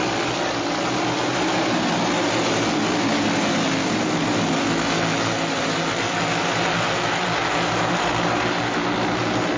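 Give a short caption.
A field of racing karts running laps together on a dirt oval. Many small single-cylinder engines blend into one dense, steady drone, and now and then a single engine's pitch rises or falls as it passes.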